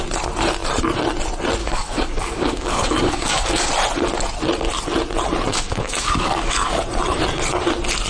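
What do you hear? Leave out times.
Crunching and chewing of hard shaved ice, a dense, unbroken run of crisp crackles as lumps of packed ice are bitten and chewed.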